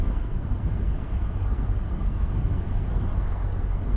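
Motorcycle under way at a steady pace: a steady low engine drone mixed with wind and road rumble.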